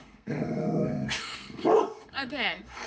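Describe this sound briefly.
Pet dog growling and giving short barks and yelps in a squabble with a cat.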